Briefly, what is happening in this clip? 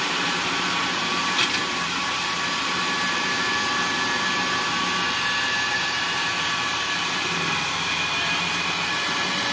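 Kubota M6040SU tractor's diesel engine running steadily at a low level.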